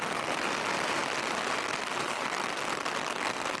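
Rain falling hard and steadily, a dense even patter of drops.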